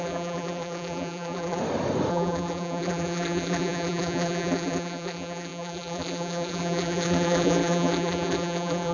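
Surf breaking and washing up on a sandy beach, a steady rush that swells twice.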